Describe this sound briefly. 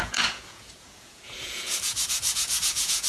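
A few clicks and knocks as a tin of leather conditioner is handled.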